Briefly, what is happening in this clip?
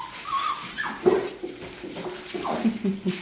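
A litter of 39-day-old puppies whimpering with short high whines while they play, mixed with scattered light knocks and clatters of paws and toys on a tile floor.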